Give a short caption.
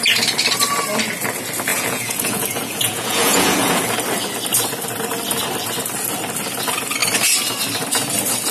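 A flock of budgerigars chirping and chattering, mixed with many small clicks and taps and a few louder sharp clicks.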